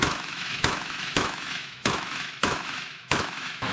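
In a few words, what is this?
pistol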